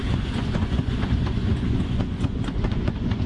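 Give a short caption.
A2 class steam locomotive 'Blue Peter' and its rake of ex-Caledonian Sleeper coaches passing close by with a heavy rumble, the coach wheels clicking rapidly over the rail joints.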